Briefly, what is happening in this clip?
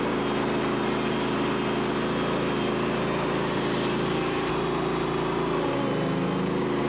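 The engine of a Norwood HD38 portable band sawmill running at full throttle as the band blade cuts a hard walnut stump log.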